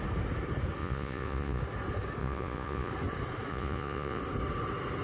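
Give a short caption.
Washworld car wash's Power-Rain blower dryers running with a steady rush of air and a faint whine.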